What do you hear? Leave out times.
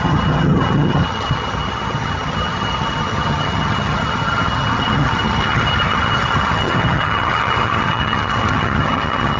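Power tailgate of a 2021 Honda Passport.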